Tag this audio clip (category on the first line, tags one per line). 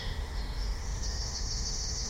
Soundscapes > Nature
field-recording
meadow
phenological-recording
soundscape
raspberry-pi
alice-holt-forest
natural-soundscape
nature